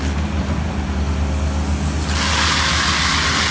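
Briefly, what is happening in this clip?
Hydraulic excavator engine running steadily while its bucket tips gravel over corrugated plastic pipes.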